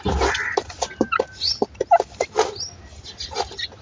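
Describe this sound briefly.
Francolin hen and chicks calling.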